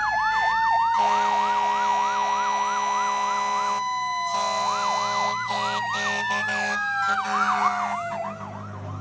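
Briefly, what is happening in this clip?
Fire engine sirens: a fast yelp over a slower wail, with long horn blasts, as the truck approaches and passes.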